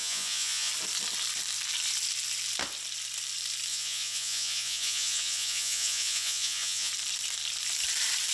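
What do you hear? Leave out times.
Breaded cobia fillets sizzling in hot oil in a nonstick frying pan, a steady high hiss.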